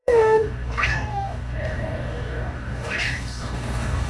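Domestic cat meowing several times, short calls that rise and fall in pitch.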